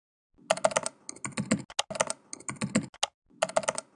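Computer keyboard typing: rapid runs of key clicks in short bursts with brief pauses between them, starting about half a second in.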